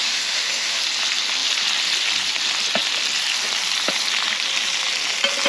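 Short rib steaks sizzling steadily in a hot cast-iron grill pan. A metal spoon clicks lightly against the pan a few times near the middle and near the end.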